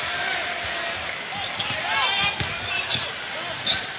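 A basketball being dribbled on a hardwood court over steady arena crowd noise, with a few short knocks.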